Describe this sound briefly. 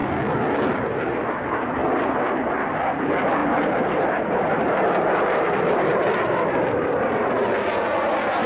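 Loud, continuous jet noise from a JASDF F-15 fighter's twin turbofan engines as it flies display manoeuvres.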